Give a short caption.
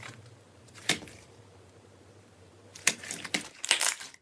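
Slime being squeezed and pressed by hand. First a red slime crackles densely.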